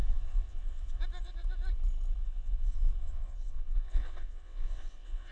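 Skateboard wheels rolling over the road surface, a steady low rumble, with a sharp knock about three and a half seconds in.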